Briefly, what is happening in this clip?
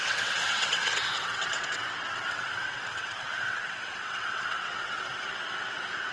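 Model train running with a camera truck along model railway track: a steady whine of the locomotive's motor and the rattle of wheels on the rails.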